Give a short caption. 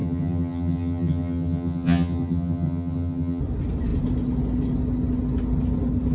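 Diesel railcar running along the line, its engine and wheels rumbling steadily as heard from inside the cabin.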